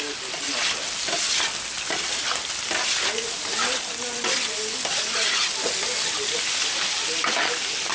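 Chopped pork offal sizzling on a flat steel griddle while a metal scraper stirs and turns it, scraping and clicking against the steel, with one sharper knock near the end.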